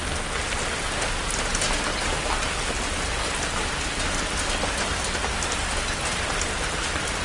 morning rain - morning rain, st. gallen
light rain on leaves, terrace, metal table. recorded aug 15th, 2008.
Saint Gallen, Switzerland